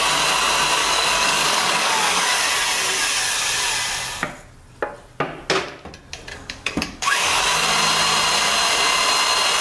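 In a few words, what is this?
drill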